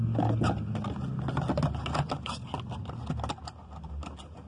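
Packaging and products being handled in an open cardboard shipping carton: a quick run of light rustles, crinkles and small clicks that thins out in the last second or so.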